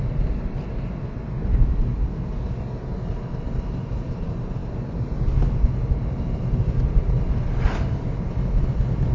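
Car engine and tyre rumble inside the cabin while driving up a mountain road. A brief sharp knock sounds about seven and a half seconds in.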